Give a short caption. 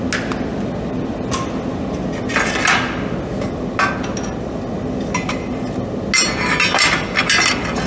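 Scattered metal clinks and knocks as steel square tube pieces and hand tools are handled and set down on a steel welding table.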